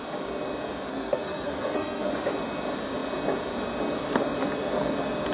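Recorded real-railroad sounds playing steadily from a hi-fi, with a few light clicks from the HO-scale model train running on the layout's track.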